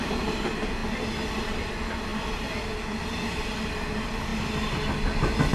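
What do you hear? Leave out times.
Freight train rolling past.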